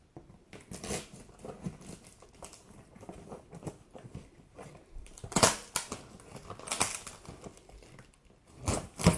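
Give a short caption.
Packing tape being ripped off a cardboard box and the flaps pulled open by hand.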